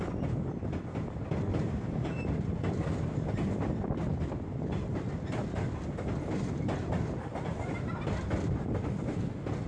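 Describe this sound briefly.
Train wheels rumbling and clattering over the rails, heard from aboard a moving passenger car, with a steady run of clicks and rattles.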